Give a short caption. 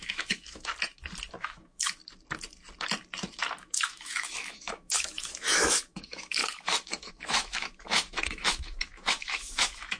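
Close-miked chewing: wet mouth smacks and many sharp clicks of a person eating a thick slice of Spam and white rice.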